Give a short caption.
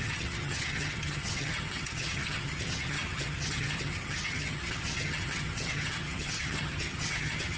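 PVC shrink-capsule making machine running.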